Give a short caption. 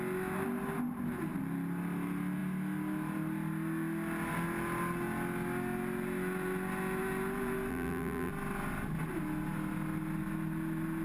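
Race car engine heard from inside the cockpit at racing speed, its pitch repeatedly climbing under acceleration and dropping back at gear changes and braking, again and again over the lap.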